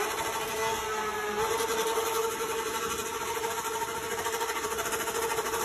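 An engine revs up and is held at a steady high speed with a fast, even pulse. It cuts off suddenly near the end.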